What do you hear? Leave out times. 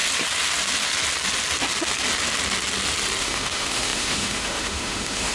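Anabas (climbing perch) pieces and spice paste frying in a hot wok: a loud, steady sizzle, with the metal spatula scraping and ticking against the pan as it is stirred.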